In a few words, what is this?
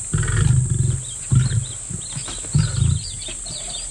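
lion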